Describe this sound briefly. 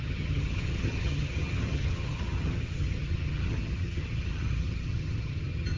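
Hurricane wind and heavy rain heard from indoors through a window: a steady deep rumble under a constant hiss.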